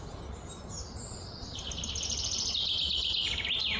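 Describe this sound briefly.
Wild birds calling outdoors.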